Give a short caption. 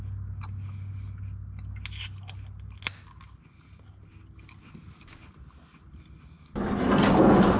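A low steady hum inside a pickup's cab, with a few sharp clicks and small handling sounds.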